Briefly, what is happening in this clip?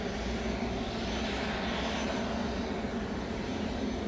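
Cessna Citation Latitude's twin Pratt & Whitney Canada PW306D1 turbofan engines at taxi power. A steady high whine sits over a rushing hum, growing steadily louder as the jet taxis up to and past the listener.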